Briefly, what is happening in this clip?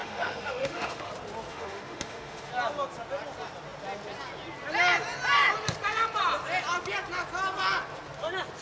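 Footballers shouting and calling to each other during play.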